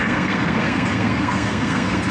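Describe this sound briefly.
Takeuchi TB2150R compact excavator working: its diesel engine and hydraulics run with a steady drone, with several rough crunching and scraping bursts as the attachment works broken concrete.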